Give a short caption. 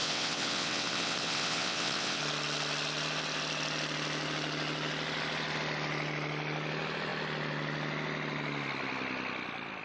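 A John Deere 8100 tractor's six-cylinder diesel engine runs steadily while the tractor pushes grass silage with a front silage fork.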